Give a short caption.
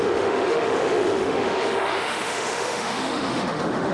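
F-35C fighter's Pratt & Whitney F135 jet engine running loud on a carrier flight deck.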